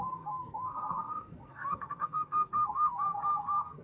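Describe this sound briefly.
Zebra dove (perkutut) singing.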